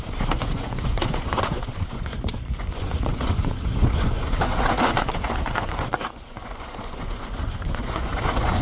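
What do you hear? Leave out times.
Wind buffeting the camera microphone on a fast mountain-bike descent, over steady tyre noise on loose rock and dirt, with scattered knocks and rattles from a Scott Spark 120 mm full-suspension bike taking rough ground.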